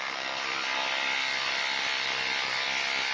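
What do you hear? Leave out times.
Cordless Craftsman impact driver hammering steadily under load as it drives a 6-inch lag screw into a log.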